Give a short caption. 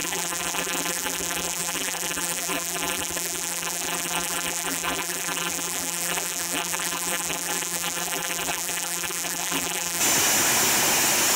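Top-mounted motor of a countertop blender running continuously and noisily, held down by hand as it blends frozen fruit and yogurt into a smoothie, with a faint high whine over the steady motor noise.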